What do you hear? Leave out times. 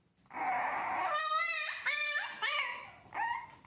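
Puppies whining and yipping in a run of short, high-pitched cries that bend up and down.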